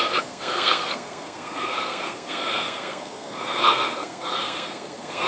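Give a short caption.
A person breathing close to the microphone.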